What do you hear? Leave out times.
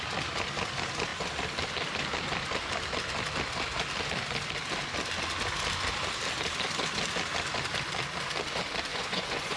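LEGO 12-volt train motors running and their wheels rolling over plastic track: a steady, fast mechanical rattle over a low hum.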